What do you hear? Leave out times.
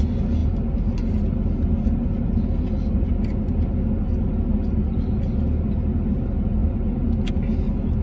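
Steady low hum inside a vehicle cabin.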